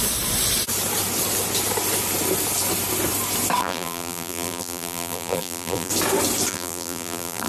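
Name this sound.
kitchenware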